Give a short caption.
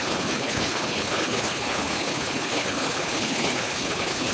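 Steady rushing of the Kalu Ganga's muddy water running fast and high in flood.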